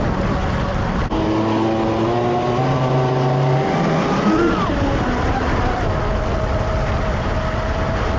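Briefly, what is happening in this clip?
Pro Boat Blackjack 42 RC catamaran's brushless motor whining at speed over rushing water and spray, heard from on board.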